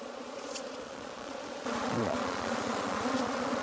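A swarm of wild honeybees buzzing in flight around their nest as its honeycomb is pulled out. It is a steady drone that gets louder about two seconds in, with one bee briefly passing close by just after.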